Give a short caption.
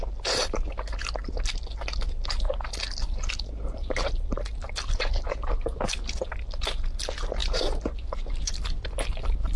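Close-miked eating of pork tails: wet bites, chewing and quick sharp smacks as the meat and skin are torn and stripped from the tail bones with the teeth.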